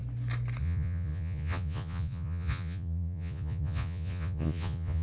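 Glossy sticker sheets in a spiral-bound sticker book rustling and crinkling as the pages are flipped through by hand, in short irregular rustles over a steady low hum.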